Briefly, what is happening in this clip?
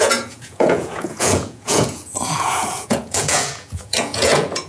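Aviation snips cutting a vertical tab off a sheet-metal ridge cap flashing.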